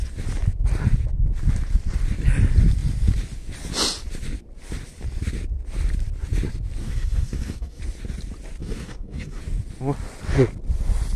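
Low rumble and rustling of someone moving and tumbling in snow, with a brief swish about three and a half seconds in. A short voiced exclamation, "Ukh!", comes about nine and a half seconds in.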